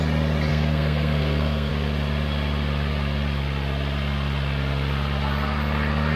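Powertrac Euro 60 tractor's diesel engine running steadily under heavy load, pulling a double disc harrow through the soil.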